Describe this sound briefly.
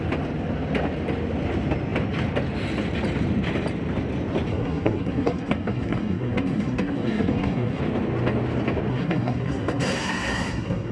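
Mount Hood Railroad passenger coaches rolling past, their wheels clicking over rail joints with a steady rumble.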